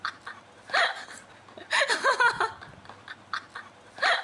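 Husky whining in three short vocal bursts: about half a second in, around two seconds in, and near the end.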